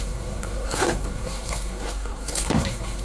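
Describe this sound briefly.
Close-up chewing of a fresh green salad: crisp lettuce and cabbage leaves crunching in the mouth, with sharp crunches at irregular intervals over a faint low hum.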